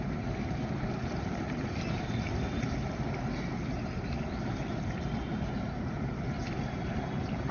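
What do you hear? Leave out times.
Steady low rumbling noise under a long metal ladle stirring chicken kurma in a large aluminium cooking pot.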